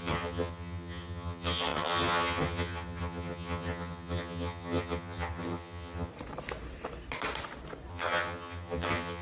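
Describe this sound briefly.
Plastic seed packet crinkling and rustling as an Alexandrine parakeet bites and tugs at it, with irregular sharp clicks from beak and feet on the wire cage.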